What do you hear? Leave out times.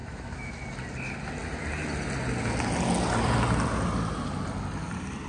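A motor vehicle driving past.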